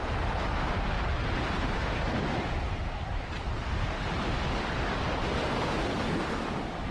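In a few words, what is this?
ocean waves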